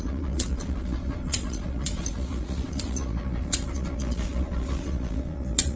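Grooming scissors snipping through a toy poodle puppy's leg fur: about eight short, sharp snips at uneven intervals.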